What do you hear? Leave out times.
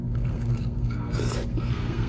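A person biting into and chewing a soggy, sauce-soaked burger. The mouth sounds are faint, over a steady low hum.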